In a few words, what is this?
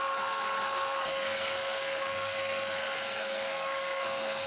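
router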